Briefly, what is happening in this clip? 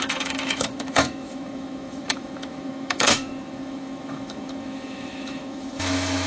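Steady hum of a running Macintosh Quadra 700.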